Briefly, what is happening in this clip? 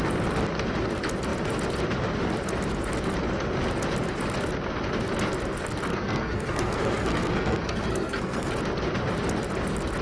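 Loud, steady, dense rumbling noise, heaviest in the low end, with no clear pitch or rhythm.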